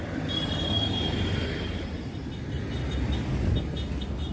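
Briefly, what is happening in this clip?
Procession of farm tractors driving past one after another, their diesel engines making a steady low rumble.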